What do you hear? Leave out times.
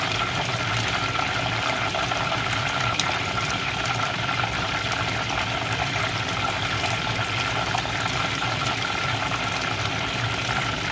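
Whole chicken deep-frying in a pan of hot oil: steady sizzling with many small crackles and pops.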